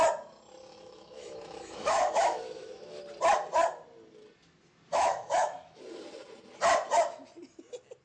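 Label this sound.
dog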